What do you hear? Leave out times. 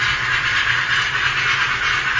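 Empty HO-scale model coal hopper cars rolling past on the track: a steady metallic rolling rattle with a fast, regular clicking of wheels over the rails.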